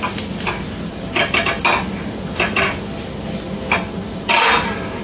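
A cooking utensil scraping and knocking against a small skillet as diced celery and onion are stirred in melted butter: a string of short scrapes and taps, the loudest a little after four seconds in.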